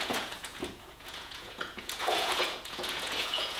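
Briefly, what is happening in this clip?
Rustling and handling of a wooden model kit's packaging and plastic bag of parts, with a few light clicks.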